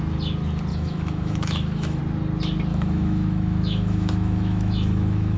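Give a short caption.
A steady low mechanical hum, like a motor or engine running, is the loudest sound throughout.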